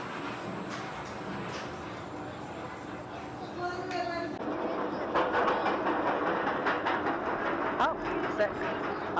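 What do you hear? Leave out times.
B&M floorless roller coaster train running through its station amid voices.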